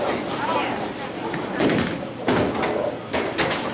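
Bowling alley din: a crowd of voices chattering, with several sharp knocks of bowling balls and pins from about two seconds in.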